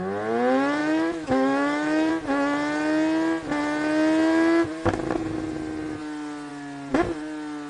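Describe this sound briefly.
Kawasaki Ninja 1000SX inline-four engine with an Akrapovič aftermarket exhaust, revving hard, its pitch sweeping up and down.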